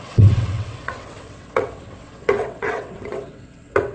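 A spoon stirring chickpea curry in a metal cooking pot, clinking and scraping against the pot about six times. A low thump comes about half a second in and is the loudest sound.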